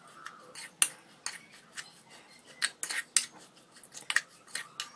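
Small plastic spoon stirring a dry flour-and-breadcrumb coating mix in a plastic bowl: quick, irregular scrapes and clicks of the spoon against the bowl.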